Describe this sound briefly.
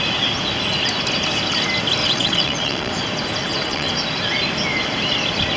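Several small birds singing and calling in short, scattered chirps over a steady outdoor background hiss.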